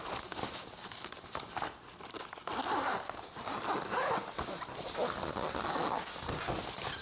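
Zipper of a fabric camping-table carrying bag being drawn shut by hand, with two sharp knocks, one just after the start and one near the end. A faint murmur of voice runs through the middle.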